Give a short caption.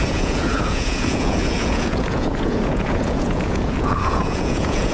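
Steady rush of wind over an action camera's microphone mixed with mountain bike tyres rolling on a dirt trail, as the bike moves along at speed.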